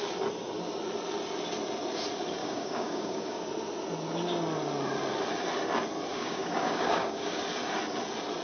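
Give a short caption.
Handheld gas torch burning with a steady hiss as its flame is played over the wood to darken the burned image.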